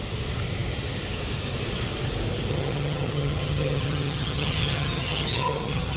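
Street traffic noise: a steady low engine hum from vehicles and motorbikes.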